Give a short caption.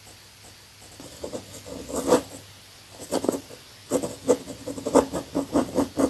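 Pen writing on a sheet of paper.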